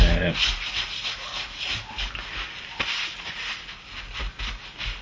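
Cloth rag being rubbed briskly back and forth over the aluminium and plastic housing of an ABS module, a run of repeated scratchy wiping strokes. There is a brief, louder low sound about a third of half a second in.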